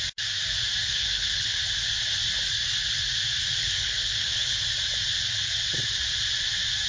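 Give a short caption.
Steady, even drone of an insect chorus, crickets or cicadas, in two pitches, one high and one lower.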